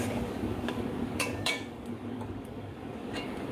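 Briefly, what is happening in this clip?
A flat metal spatula scraping and clanking against a metal kadai as potatoes in spice paste are stirred, over a steady sizzle of the masala frying in oil: the paste is being fried down until it dries and starts to release oil. The scrapes and clanks come irregularly.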